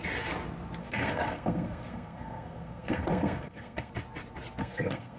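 A cooking utensil scraping and knocking against a nonstick frying pan as egg whites are stirred and scrambled, with a few louder knocks about a second in, about three seconds in, and near the end.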